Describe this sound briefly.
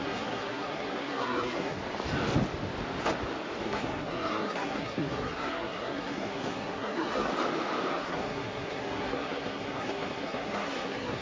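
Steady rushing outdoor background noise, with faint rustles and light clicks of people walking through dry tussock grass.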